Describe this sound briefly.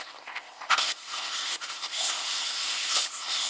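Power saws cutting pine: a miter saw crosscutting boards into short blocks.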